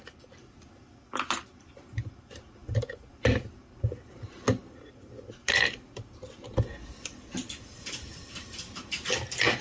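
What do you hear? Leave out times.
Scattered small metal clicks and taps from handling a picked-open M&C Matrix lock and its picking tools.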